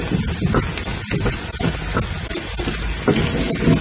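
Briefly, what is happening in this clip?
Spinach and egg scramble sizzling in a frying pan while a wooden spatula stirs it, with scattered light clicks and scrapes of the spatula against the pan.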